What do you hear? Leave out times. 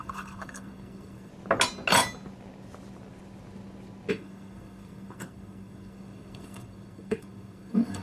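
Small metal spatula clinking and scraping against a small ceramic mixing dish while stirring water putty with water.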